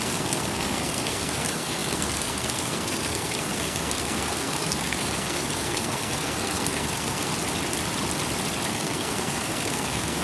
Lake Shore East Park East Water Garden In between Fountains
Recorded on a zoom H4N. This is the sound when standing in between the fountains on the quieter East Water Gardens part, walking around the fountain near the end.